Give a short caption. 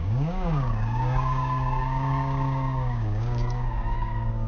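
Cars drifting: engines revving up and down with tyres squealing and skidding.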